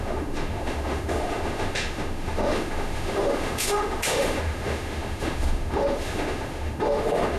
3136 Rosa Parks
This recording was done on December 31st 2009 with a stereo pair of condenser microphones, a contact mic, and a bullhorn. The house was abandoned and boarded up after a fire.